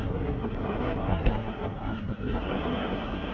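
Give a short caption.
Dirt bike engine running at speed under heavy wind buffeting on a helmet camera's microphone; the engine note shifts up and down through the stretch.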